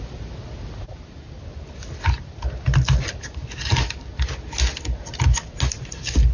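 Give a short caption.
Plastic-wrapped toy packaging being picked at and its zip tear strip peeled away.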